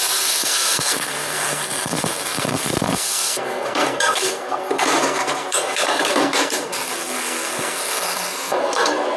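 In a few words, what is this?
welder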